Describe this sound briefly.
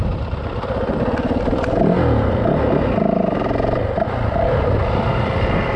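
Yamaha 450 dirt bike's single-cylinder four-stroke engine running while riding, its pitch rising and falling with the throttle.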